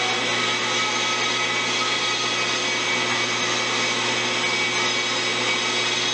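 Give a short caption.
King bandsaw running and cutting a Western red cedar paddle blank, a steady machine whine and hiss, with the dust-collection vacuum hooked to the saw running alongside.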